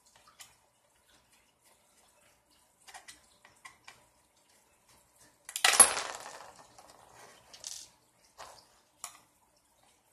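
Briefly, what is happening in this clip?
Small hard parts and tools clicking and clattering on a work surface as an RC buggy's rear end is taken apart and rebuilt: scattered light clicks.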